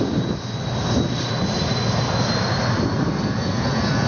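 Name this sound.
jet engine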